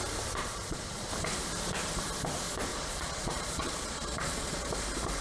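Water in a steel quench drum popping and crackling around a hot cast iron anvil, with irregular sharp pops about two a second over a low hiss.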